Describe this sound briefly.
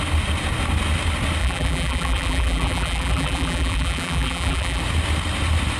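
BMW M3 driven at speed on a race track.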